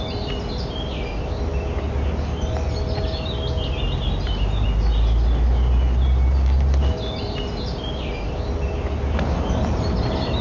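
Outdoor ambience of several small songbirds singing and chirping over a low, steady rumble; the rumble drops away abruptly about seven seconds in, while the birdsong carries on.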